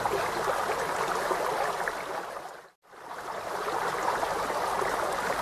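Running water trickling and splashing. It fades out to silence about two and a half seconds in, then fades straight back in.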